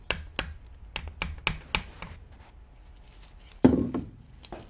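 Sharp metal clicks of a spanner being fitted to and worked on the acorn bolts of a Kawasaki KLR 650 cylinder head, about eight in the first two seconds, then one louder knock about four seconds in, followed by two fainter clicks.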